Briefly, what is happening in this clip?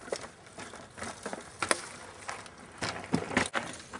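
Mountain bike riding downhill on a dirt trail: irregular clattering and knocking from the tyres, chain and frame over rough ground.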